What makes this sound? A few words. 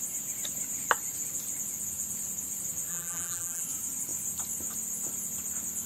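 insects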